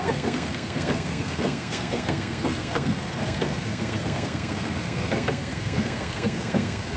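Rain and wind buffeting the microphone: a steady rushing noise with an uneven low rumble and scattered small ticks of drops.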